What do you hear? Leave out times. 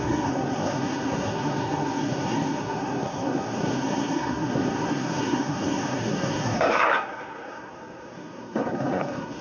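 Sawdust briquette extruder, a screw press, running with a steady mechanical hum and rattle.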